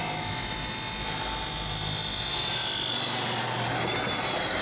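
Ridgid abrasive cut-off saw running at full speed, its abrasive wheel cutting through PVC pipe with a steady high whine.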